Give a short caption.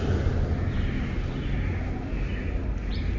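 Birds chirping.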